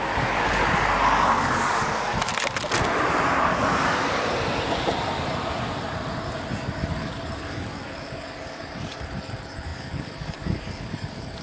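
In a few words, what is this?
trackside ambience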